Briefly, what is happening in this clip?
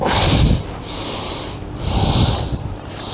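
A man breathing hard through his nose, four long breaths with the first the loudest, from the strain of working a treble hook out of his knuckle.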